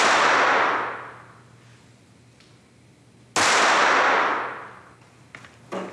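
Two pistol shots about three and a half seconds apart in an indoor shooting range, each ringing out in a long echo that dies away over a second and a half.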